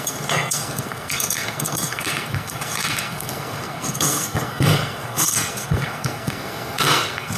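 A bundle of wires with small connectors being pulled out through a motorcycle handlebar: scattered light clicks and rustles of the wires against the bar, with two louder knocks about five and seven seconds in.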